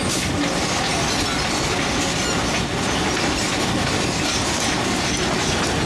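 Narrow-gauge tourist train running along the track, heard from aboard: a steady rumble of wheels on rail with frequent, irregular clicks and clacks.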